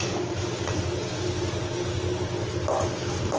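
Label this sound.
ladle stirring pot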